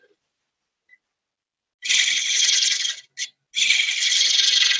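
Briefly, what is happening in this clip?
Turning tool cutting into a spinning cherry bowl on a wood lathe, in five cuts.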